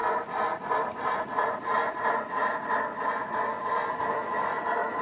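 HO-scale model steam train running: the ESU LokSound decoder's steam exhaust beats quickly and evenly, about four a second, over the steady running noise of the model train. The beat smooths out near the end.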